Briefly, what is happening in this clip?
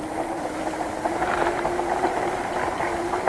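Electric mountain bike ridden over a wet, leaf-covered dirt trail.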